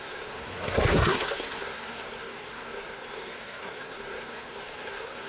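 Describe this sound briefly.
Steady rush of flowing stream water.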